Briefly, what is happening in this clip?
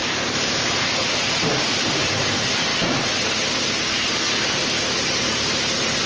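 Wood chipper running under load, a steady, dense rushing noise as wood chips are thrown out of its discharge, with a low steady hum underneath.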